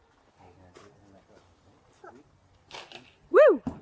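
A loud, short exclamation from a person, its pitch rising then falling like an 'ooh!' or 'whoo!', about three and a half seconds in. It follows a few quiet seconds with a faint click about a second in.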